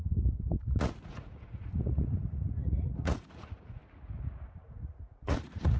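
Scoped rifle fired three times, about two seconds apart, each shot a sharp crack. Right after the third shot comes a second, louder boom as an exploding target on the hillside is hit and goes off.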